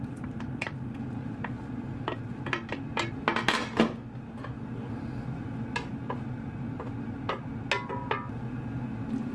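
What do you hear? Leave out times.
Vegetables going into an enamelled cast-iron pot of simmering soup and being stirred with a wooden spatula, with knocks and clinks against the pot over a steady hum from the induction hob.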